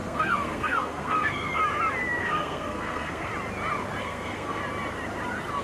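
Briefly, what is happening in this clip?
A flock of waterbirds calling: many short, overlapping honking calls, dense and continuous, over a steady background hiss.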